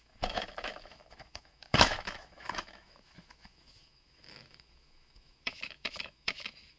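Plastic DVD case being handled and opened: a sharp plastic snap about two seconds in, with lighter clicks and rattles before it and a quick run of them near the end.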